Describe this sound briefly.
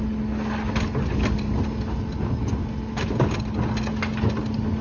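Rear-loading garbage truck running, with a steady whine from its hydraulics as the cart tippers lift and dump wheeled plastic trash carts. Scattered knocks and bangs of the carts and falling trash.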